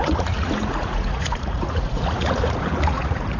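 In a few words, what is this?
waves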